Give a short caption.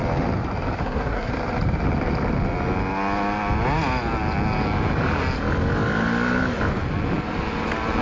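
Small off-road motorcycles, a Yamaha DT50 and a WR125, riding a dirt trail. Their engines rev up and drop back again and again as they change gear, loud throughout.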